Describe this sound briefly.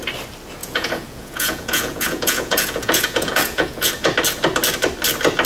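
Hand ratchet wrench clicking in quick runs as the nut on a UTV's sway bar end link is tightened down.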